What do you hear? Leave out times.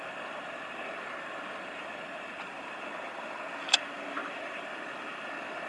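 Steady rushing noise of a passing inland tanker barge and its wash on the river. A few sharp clicks break through.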